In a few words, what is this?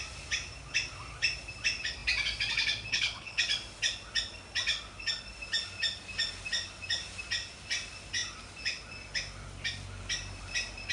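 animal call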